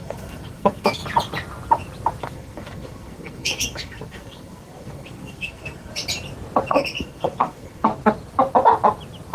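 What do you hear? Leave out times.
A hen and her young chicks feeding on grain on a hard floor: quick clusters of beak taps against the ground, with short high chick peeps now and then.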